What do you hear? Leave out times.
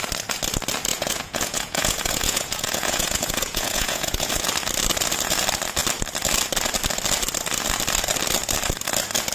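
Several ground fountain fireworks spraying sparks together, a dense, steady crackling hiss.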